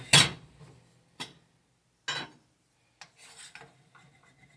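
A stainless saucepan and its lid clank sharply twice on the gas stove at the start, followed by a couple of separate knocks. Then a wooden spoon softly scrapes and fluffs cooked quinoa in the pan.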